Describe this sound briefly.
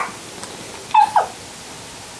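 A young baby cooing and making short vocal sounds.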